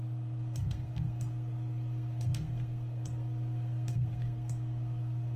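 Computer keyboard keys clicking, a scattered handful of irregular keystrokes over a steady low hum.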